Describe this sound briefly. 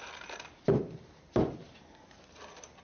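Power drill driving screws into two-inch wooden planks.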